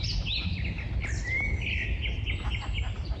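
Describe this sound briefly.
Songbirds singing.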